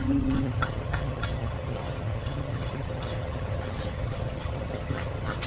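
A person's drawn-out, steady 'hmmm' for about a second while thinking of an answer, then a quiet room with a few faint ticks and taps of paintbrushes working on canvas.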